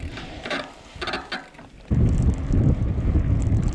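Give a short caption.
Mountain bike ridden over a dirt track: a steady low rumble of tyres and wind on the camera's microphone.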